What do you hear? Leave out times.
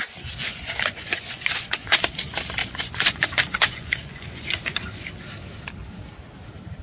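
A hand digging through loose soil and pulling a plastic toy airplane out of it.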